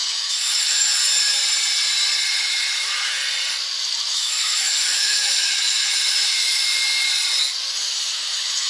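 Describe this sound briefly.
Angle grinder with a 125 mm diamond blade dry-grinding the edge of a granite slab: a continuous high-pitched whine and grinding hiss.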